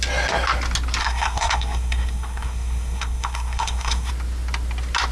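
Scattered light clicks and taps of hard plastic and AA batteries as batteries are fitted into the battery compartment of a 1978 Kenner X-wing toy, with one sharper click about five seconds in. A low steady hum runs underneath.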